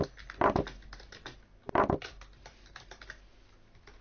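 Typing on a computer keyboard: a run of light, quick key clicks with a few louder knocks among them.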